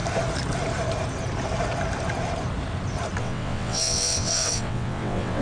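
Steady wind and water rumble on a kayak with a faint steady whine. About four seconds in comes a brief high-pitched burst in two parts.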